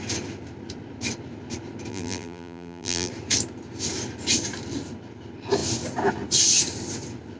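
A sheet of origami paper being folded and creased by hand: scattered short rustles and crinkles as it is bent over and pressed along the fold, with a louder rustle about six seconds in.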